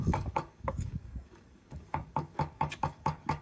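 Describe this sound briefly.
Heavy cleaver mincing raw beef on a thick round wooden chopping block.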